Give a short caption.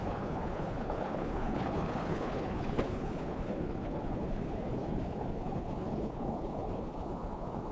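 Ocean surf breaking and washing up a sand beach: a continuous rush of waves.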